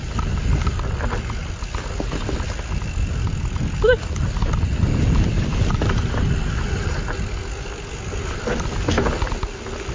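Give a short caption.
Mountain bike ridden along a trail: a steady low rumble of wind and tyres.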